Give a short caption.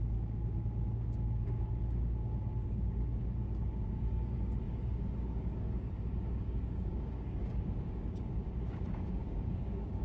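Semi truck cruising at highway speed, heard from inside the cab: a steady low drone of diesel engine and tyre noise.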